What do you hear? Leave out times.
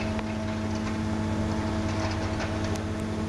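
CAT 301 mini excavator's diesel engine running at a steady pitch while its concrete milling head (Betonfräse) grinds into concrete.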